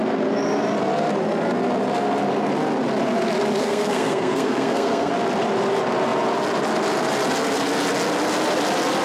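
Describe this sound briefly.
A field of GT3 race cars at full throttle: many engines sound at once, their notes climbing through the gears and dropping at each shift, over a dense, steady roar.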